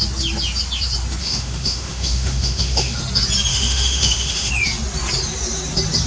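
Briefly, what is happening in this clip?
Outdoor background of many rapid high-pitched animal chirps.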